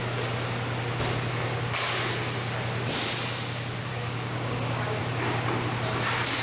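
Indoor roller hockey play: a few sharp clacks and scrapes from sticks, puck and skates, the loudest about one and a half and three seconds in and more near the end, each trailing off into the hall, over a steady low hum.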